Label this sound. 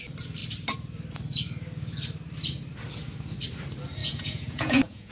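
spoon and bowl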